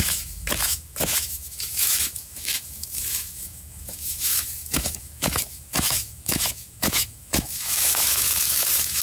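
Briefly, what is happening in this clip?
Digging in dry, crumbly soil around a wild yam tuber with gloved hands and a metal-tipped digging bar: irregular sharp knocks and scrapes.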